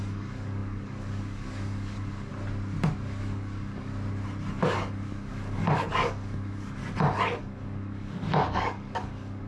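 Chef's knife chopping a tomato on a wooden cutting board: a single knock about a third of the way in, then quicker knocks in pairs and small clusters through the second half. A steady low hum runs underneath.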